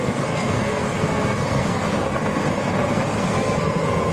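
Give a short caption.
Heavy diesel earthmoving machinery working under load: a Volvo T450D tractor pulling a K-Tec 1233 scraper as it loads clay, with a crawler dozer working behind it. A loud, steady, dense engine and machinery noise.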